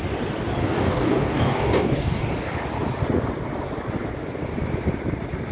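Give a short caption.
Steady noise of a citrus juice plant's machinery running, with wind buffeting the microphone.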